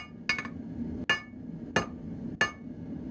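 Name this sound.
hammer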